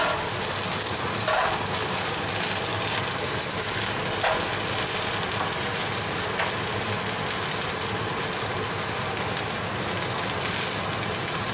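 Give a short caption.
A veal chop sizzling on the red-hot heating coils of a Severin PG 8545 Steakboard electric grill, with fat dripping onto the coils and flaring up. This runs over the steady hum of a kitchen extractor-hood fan.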